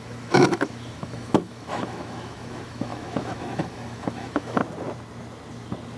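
A PVC canister being picked up and tipped: a cluster of sharp clicks and knocks just under a second in and another knock a little later, then scattered light ticks as sand and debris spill out, over a steady low hum.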